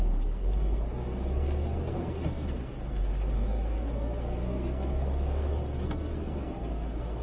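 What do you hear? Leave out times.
Cabin noise of a Citroën XM on the move: a steady low engine drone and road noise.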